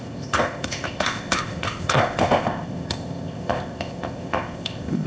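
A metal fork clinking and scraping against the inside of a tin can as tuna is scooped out, in a run of irregular clicks.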